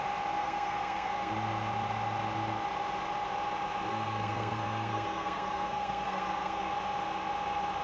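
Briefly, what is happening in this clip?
Variable-speed Bridgeport Series 1 knee mill running.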